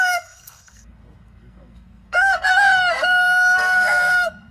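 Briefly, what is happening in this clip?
Roosters crowing: about seven separate crows from different birds, one after another with short silent gaps. Each crow is a long call that rises and falls in pitch.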